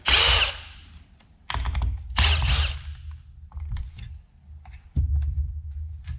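Cordless drill/driver backing out screws in short bursts, its motor whine rising and falling with each pull of the trigger, with a few clicks and knocks between the bursts.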